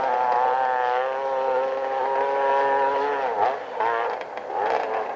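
Dirt bike engine held at high revs as the bike climbs a steep hill. About three and a half seconds in, the revs drop sharply, then rise and fall several times as the throttle is worked.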